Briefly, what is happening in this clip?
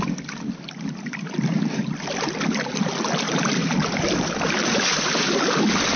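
Shallow river water splashing and churning around a hooked king salmon and a wading angler, with wind buffeting the microphone.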